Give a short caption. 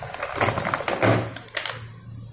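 Plastic felt-tip marker pens clicking and rattling as one marker is put down and another is picked up and opened.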